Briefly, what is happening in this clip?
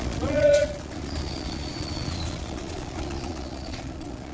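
A flock of domestic pigeons being flushed into flight.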